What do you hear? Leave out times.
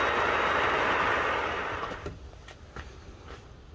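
Charcoal forge fire running with a steady rushing roar while the steel knife blank heats in the coals.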